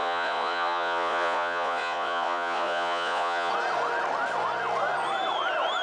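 Police 4x4 siren yelping in fast rising-and-falling sweeps, about three a second, over the din of a street crowd.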